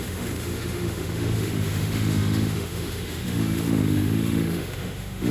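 Snowblowers running through snow: a steady motor drone whose pitch wavers slightly, dipping briefly about five seconds in.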